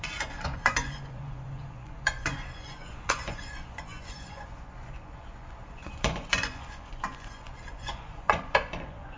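Metal spatula scraping and knocking against a stainless steel frying pan while a pancake is loosened and flipped: irregular sharp clinks and scrapes, coming in small clusters.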